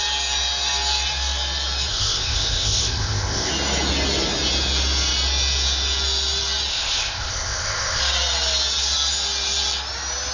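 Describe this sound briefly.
Electric angle grinder cutting steel pipe: the motor's whine dips each time the disc bites into the pipe and rises again between cuts.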